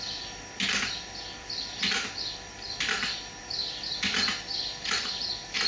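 Single computer-keyboard keystrokes, about seven separate clicks roughly a second apart, re-sending a wake-up command several times over.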